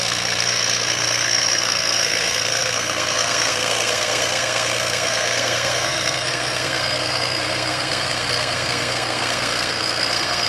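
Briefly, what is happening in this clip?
John Deere turbocharged six-cylinder diesel tractor running steadily under load as it pulls a corn planter, with a high whine over the engine note.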